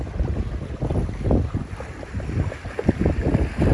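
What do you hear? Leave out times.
Wind rushing over the microphone aboard a boat.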